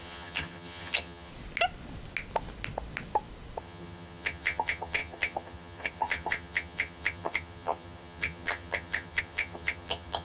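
A run of sharp, irregular clicks and taps, coming several half a second in places.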